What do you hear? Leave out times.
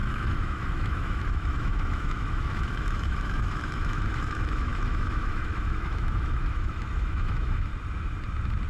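Harley-Davidson V-twin motorcycle cruising steadily at freeway speed: a low engine rumble mixed with wind buffeting on a handlebar-mounted microphone.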